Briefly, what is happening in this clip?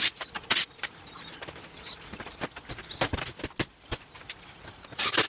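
Irregular series of short, sharp knocks and clicks from fitting a teardrop camper's door and driving its screws. The knocks come in quick clusters with brief pauses between.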